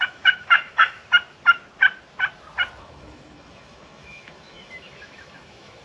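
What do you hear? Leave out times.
Hen turkey yelps on a WoodHaven Hammer T mouth call: a single yelp.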